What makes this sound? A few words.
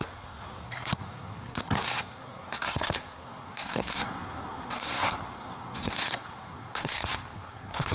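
welding arc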